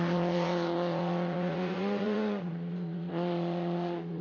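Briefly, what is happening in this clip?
Rally cars' engines at full throttle in a run of edited passes. Each engine revs up and drops back again and again through gear changes.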